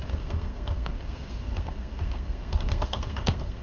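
Computer keyboard typing: scattered keystrokes as a placeholder is deleted and a password typed in a text editor, over a low steady hum.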